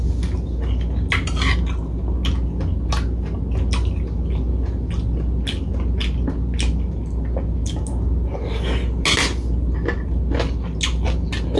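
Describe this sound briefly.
Eating sounds: chewing, with a metal spoon clinking and scraping against a porcelain soup bowl in scattered clicks.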